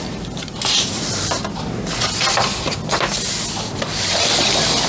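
Paper pages of a coloring book being turned and smoothed flat by hand: soft rustling and rubbing swishes, with one sharp tap a little after three seconds in.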